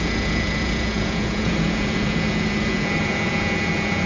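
Steady drone of a helicopter's engine and rotors, with a low hum and a faint constant high whine.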